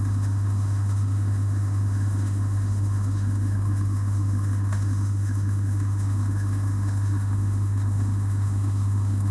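Steady low hum of an aquarium pump, with a faint trickle of water.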